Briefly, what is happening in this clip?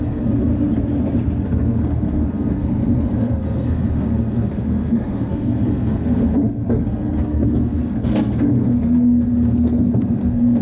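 Shonan Monorail 5600-series suspended monorail car running along its track beam, heard from the front cab: a steady low rumble from the car and its rubber-tyred bogies.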